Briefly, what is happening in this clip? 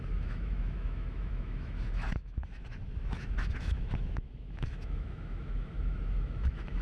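Jump plane's engine and rushing air through the open door, with scattered knocks and rustles as skydivers shuffle toward the exit.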